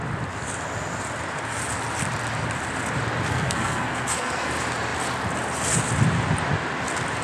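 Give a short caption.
Steady background of road traffic from a nearby avenue, with wind on the microphone.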